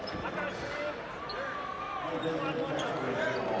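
Basketball arena sound: crowd chatter and scattered voices over a steady crowd hum, with a ball bouncing on the hardwood court.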